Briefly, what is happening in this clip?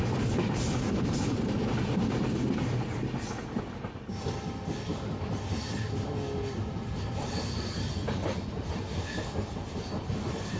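Indian Railways LHB passenger coaches running at speed, heard from a coach window: a steady rumble and rattle of the wheels on the rails.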